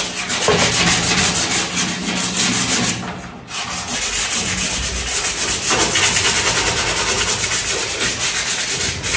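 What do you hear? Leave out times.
Sandpaper rubbed by hand over the primed steel door jambs of a Chevy C10 truck cab, in quick back-and-forth rasping strokes that stop briefly a few times.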